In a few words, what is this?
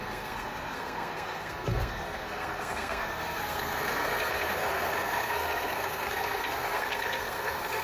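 car engine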